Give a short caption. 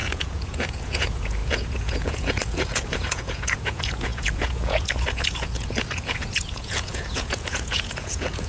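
A person chewing grilled chicken close to the microphone.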